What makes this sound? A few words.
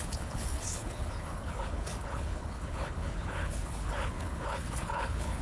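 dog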